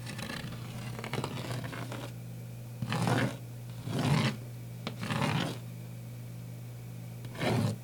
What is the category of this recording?
Sound effects > Human sounds and actions